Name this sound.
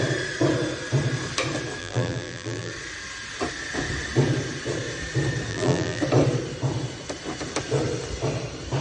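spoon auger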